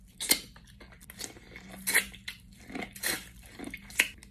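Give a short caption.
Shellfish being eaten by hand: crab and lobster shells cracked and torn open and the meat bitten and chewed. Irregular sharp cracks and crunches.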